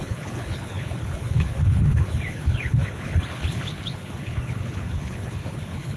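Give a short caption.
Small birds chirping in short, scattered calls over a steady outdoor hiss, with a few brief low rustles and thuds.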